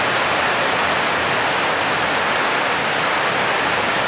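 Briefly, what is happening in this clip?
A steady, even rushing hiss with no distinct knocks, tones or changes.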